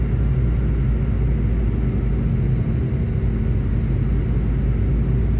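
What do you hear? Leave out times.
Steady cabin noise of a passenger aircraft descending to land: an even, loud rumble of engines and rushing air heard from inside the cabin, with a low steady hum under it.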